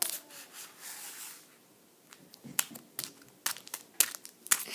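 Foil wrapper of a Pokémon booster pack crinkling and crackling as it is handled and turned over in the hand, an irregular run of sharp crackles.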